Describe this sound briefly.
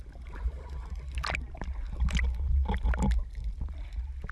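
Water sloshing and gurgling around a camera held just beneath the sea surface, with a steady low rumble and scattered sharp clicks and knocks.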